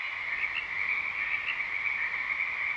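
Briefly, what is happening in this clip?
Night-time ambient soundscape of an Apple Vision Pro environment.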